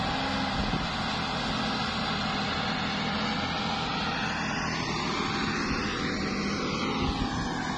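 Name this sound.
truck engine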